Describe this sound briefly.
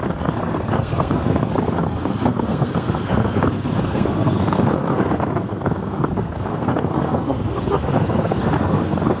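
Wind buffeting the microphone of a moving motorcycle, with engine and road noise beneath it; a loud, steady rush.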